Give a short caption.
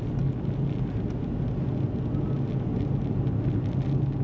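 Car cabin noise while driving: a steady low drone of engine and tyres on the road, with a few brief swells of higher hiss.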